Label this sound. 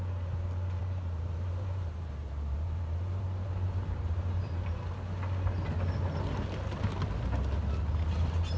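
diesel engine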